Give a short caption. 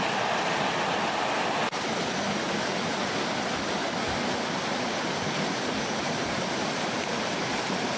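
Waterfall rushing and splashing down over rocks, a steady roar of water.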